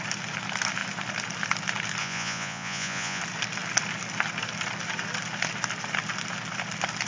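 A large wooden house fire burning: a steady rushing hiss full of irregular crackles and pops from the burning timber, over a steady low hum.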